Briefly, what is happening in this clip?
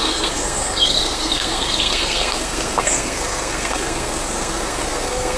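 Several small birds singing and calling.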